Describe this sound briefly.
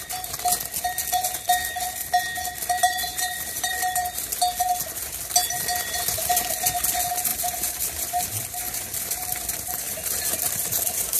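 Bells on a passing flock of sheep, clinking and ringing without a break over a dense patter of small clicks.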